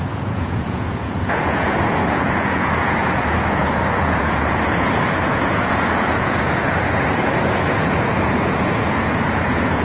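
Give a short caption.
Street traffic: a steady rush of cars going by on a city road.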